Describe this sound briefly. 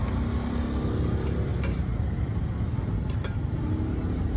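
Busy street-market noise: motorbike engines running with a steady low rumble and voices in the background.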